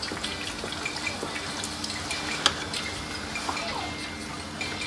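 Thick red stew being stirred with a wooden spoon in a stainless steel pot, making wet, bubbly squelching with small clicks and one sharper click about two and a half seconds in.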